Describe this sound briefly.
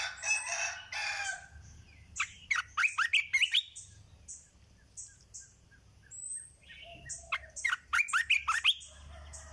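Olive-winged bulbul calling.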